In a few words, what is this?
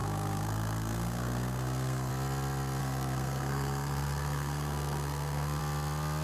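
brush cutter engine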